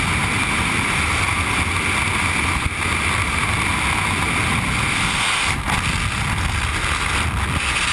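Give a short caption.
A light jump plane's engine and propeller drone steadily inside the cabin with the door open, with a few small clicks.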